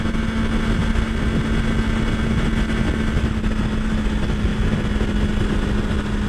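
BMW S1000XR's inline-four engine running at a steady highway cruise, holding one constant pitch, under heavy wind and road noise on the microphone.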